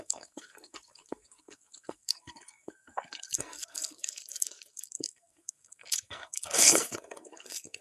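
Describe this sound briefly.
Close-miked chewing and crunching of a handful of rice and bharta, with irregular wet mouth clicks and crunches.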